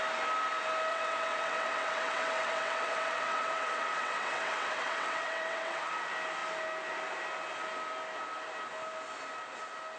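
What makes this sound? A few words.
train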